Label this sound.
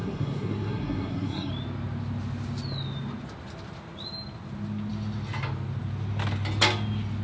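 bird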